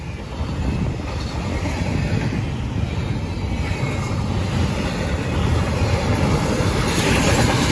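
Intermodal freight train cars rolling past, carrying trailers and double-stacked containers: a steady rumble of steel wheels on rail that grows louder toward the end.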